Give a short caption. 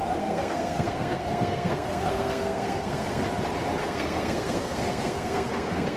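Sotetsu 8000 series electric commuter train pulling out of a station, its cars rolling past close by with a steady motor whine and wheels clicking over rail joints as it picks up speed.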